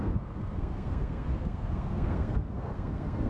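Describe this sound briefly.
Wind buffeting the microphone of a camera held outside a moving car, a loud, uneven rumble over the car's road noise.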